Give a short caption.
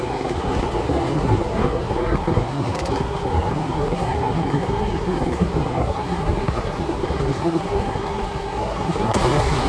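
A hundred-year-old railway carriage running along the line, heard from its open end platform.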